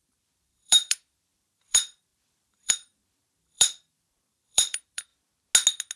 metal hammer clink
Metal hammer striking metal bar making a harsh clinking sound
clink, metallic